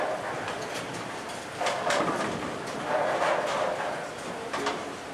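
Bowling alley din: bowling balls rolling down the lanes with a low rumble, and pins clattering in several sharp crashes.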